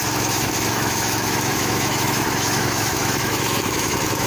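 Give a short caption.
Tractor engine running at a steady speed while it pulls a four-row corn planter.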